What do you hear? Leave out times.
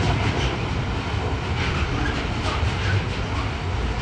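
Electric freight train passing close by.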